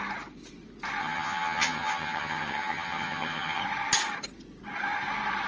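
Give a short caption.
Mini milling machine running, its spindle drilling and boring a hole in an aluminium block.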